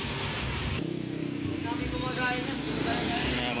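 A motorcycle engine running as it passes close by, mixed with people's voices in the second half.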